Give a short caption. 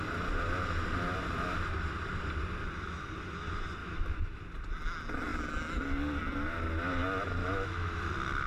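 Two-stroke KTM 250 SX motocross bike engine revving up and down over and over as it is ridden hard around the track, with a steady rushing noise and occasional knocks.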